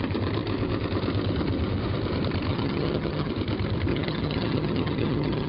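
Underwater recording of commercial ship traffic: a steady low rumble with a deep hum, starting abruptly just after the start.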